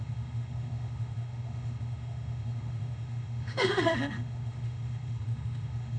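A steady low hum, with one short, falling, voice-like cry about three and a half seconds in.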